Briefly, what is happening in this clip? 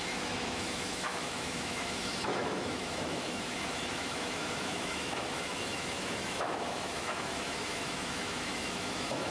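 Serra horizontal bandsaw mills and resaws running in a sawmill: a loud, steady mix of motor hum and cutting and conveyor noise, with a few faint knocks of wood.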